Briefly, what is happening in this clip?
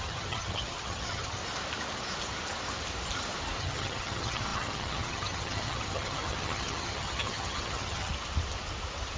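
Steady rain falling on a pond and a wet wooden dock: an even hiss with scattered small drip ticks.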